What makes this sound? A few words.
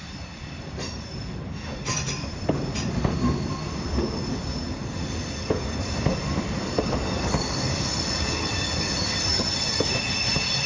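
train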